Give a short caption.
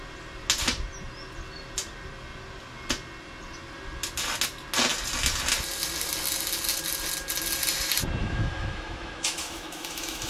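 Arc welding on steel security bars: a few short crackles as the arc is struck.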